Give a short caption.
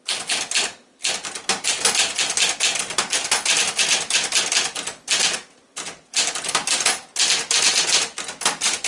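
A 1976 Sears Achiever ultraportable manual typewriter, of Brother JP-7 design, being typed on: a fast, steady run of key strikes, broken by a few short pauses.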